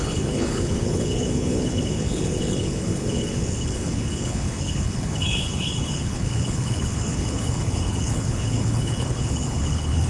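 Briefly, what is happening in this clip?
Crickets and other night insects chirping in a steady pulsing chorus, over a low rumble.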